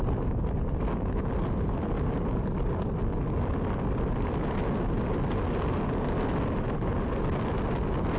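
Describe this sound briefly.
Wind blowing hard across the microphone: a loud, steady rumble with no breaks.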